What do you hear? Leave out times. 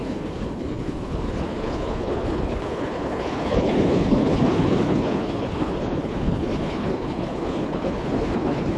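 Ocean surf breaking and washing up a sandy beach, the roar of the water swelling and easing several times.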